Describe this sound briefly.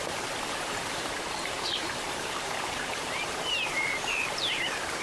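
Shallow river stream trickling over rocks, a steady rushing wash, with scattered short high chirps.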